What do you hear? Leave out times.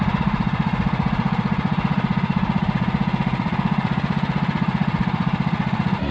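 The engine of a Woodland Mills HM130MAX band sawmill running steadily with a fast, even pulse.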